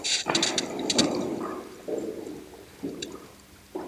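Soft laughter and breathy chuckling with faint murmuring voices in a classroom, coming in short irregular bursts that fade toward the end.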